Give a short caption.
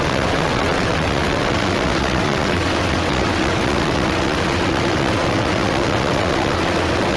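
Propeller-driven aircraft engine droning steadily under a constant rushing hiss.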